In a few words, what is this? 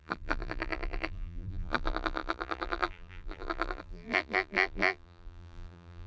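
duck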